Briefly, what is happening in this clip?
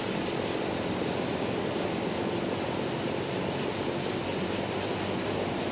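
Cockpit noise of a single-engine propeller plane in flight on approach to a runway: the piston engine and propeller running steadily, mixed with rushing airflow.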